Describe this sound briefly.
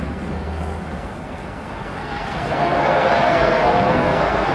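City street traffic noise.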